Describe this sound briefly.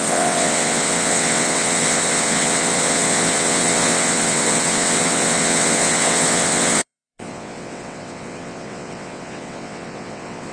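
Floodwater rushing in a swollen, muddy creek: a steady, even roar.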